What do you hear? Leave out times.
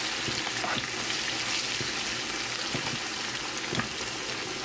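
Chopped onions, leeks, eggplant and peppers sizzling in oil in a frying pan, stirred with a wooden spoon that scrapes and knocks against the pan a few times.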